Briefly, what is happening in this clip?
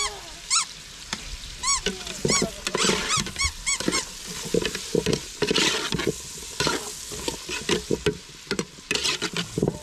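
Metal ladle stirring and scraping diced vegetables frying in an aluminium pot over a wood fire, with a steady sizzle.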